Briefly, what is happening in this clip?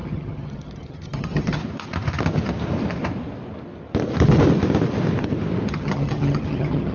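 Aerial fireworks display.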